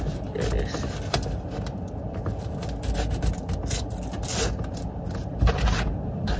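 Scrapes, rubs and small clicks of a clip-on visor mirror and its strap being fitted and tightened onto a car sun visor, the plastic and strap being handled in short uneven bursts.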